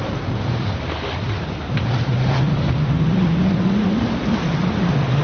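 Wind buffeting the microphone over the rush of water along the hull of a sailboat under sail in a stiff breeze. The low rumble swells about one and a half seconds in and falls away just before the end.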